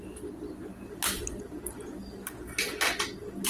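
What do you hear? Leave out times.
Small plastic toy pieces clicking and knocking as they are handled and fitted together: a few sharp clacks.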